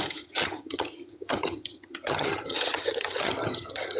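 Thick slime being pressed and stretched by hand, giving off irregular crisp clicks and crackling pops, the loudest just after the start.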